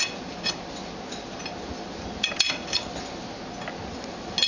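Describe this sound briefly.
A steel spanner wrench clinks and knocks against the threaded barrel end of an M-70 screw oil press as it is turned in and tightened.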